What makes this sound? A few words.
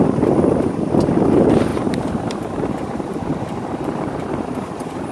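car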